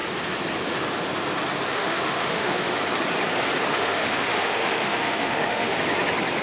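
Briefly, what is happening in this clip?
S-gauge model trains running on the layout's track.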